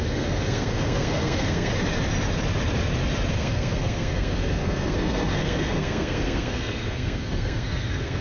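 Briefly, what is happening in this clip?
Double-stack intermodal freight train passing close by: a steady rumble and clatter of well-car wheels over the rails, with thin wavering squeals from the wheels coming and going.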